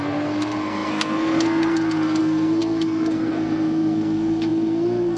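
Boat engine running steadily, its pitch climbing a little in the first second or two, with scattered light clicks over it.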